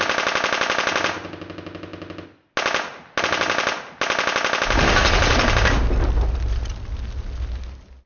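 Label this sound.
gunfire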